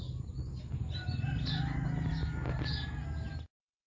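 A rooster crowing: one long call starting about a second in, over a low rumble. The sound cuts off suddenly near the end.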